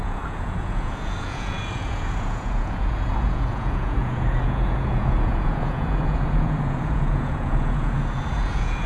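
Distant RC model airplane in flight, the faint whine of its motor and propeller dipping in pitch as it passes, twice, over a steady low rumble.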